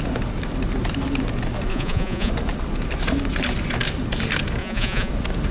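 A paper notebook being handled, with short, crisp paper ticks and rustles that grow busier about halfway through, over a steady low room hum.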